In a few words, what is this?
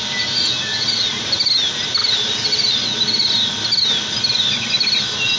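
bird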